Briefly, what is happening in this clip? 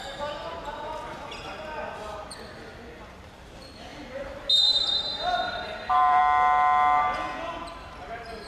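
Basketball game sound in a large hall: a ball bouncing on the hardwood court and players' and crowd voices.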